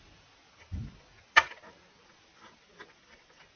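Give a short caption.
Small hand screwdriver driving the tiny screws that hold a replacement battery in a MacBook's lower case: faint scattered clicks and scrapes of the tip on the screw heads and plastic.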